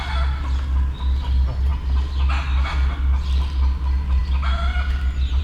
Pfaueninsel, Berlin - screams
peacocks, chickens, steps